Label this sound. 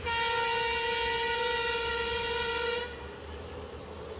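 vehicle horn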